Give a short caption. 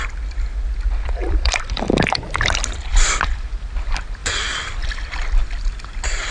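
Seawater sloshing and splashing against a waterproof action camera held at the surface while swimming, with a low rumble underneath.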